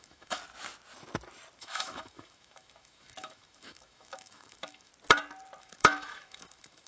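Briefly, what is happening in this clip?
A small shovel scooping snow and dirt and dumping it onto a smoking campfire to put it out.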